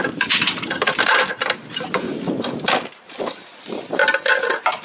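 Hard plastic catch-basin parts being handled: the round outlet adapters knock, click and scrape against the plastic basin in a run of irregular clacks.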